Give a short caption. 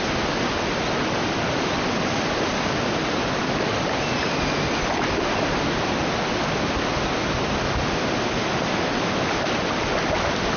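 Steady rush of water pouring into a trout pond from an inlet pipe, with a few short sharp sounds on top.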